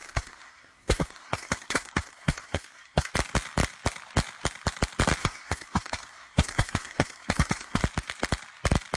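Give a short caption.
A string of firecrackers going off on pavement, with rapid, irregular sharp cracks and a few brief gaps.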